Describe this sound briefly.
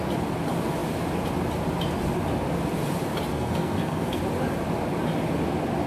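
High-pressure gas wok burner running with a steady roar.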